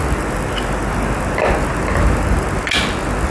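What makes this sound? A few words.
earbuds case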